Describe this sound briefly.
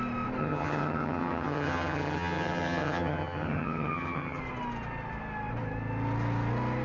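Mercedes-AMG GT4's twin-turbo V8 race engine heard from inside the cockpit at racing speed.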